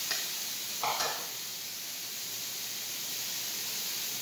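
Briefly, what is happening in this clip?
Barbecue chicken sizzling steadily on a hot steel plate.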